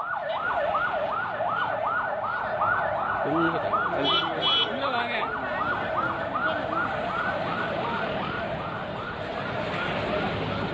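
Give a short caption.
Vehicle siren in a fast yelp.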